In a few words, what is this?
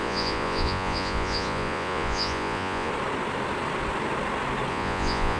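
ambient noise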